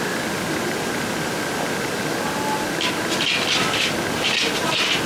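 Make-up brush sweeping over the skin of the cheek: faint room tone at first, then a handful of short, soft swishes in the second half.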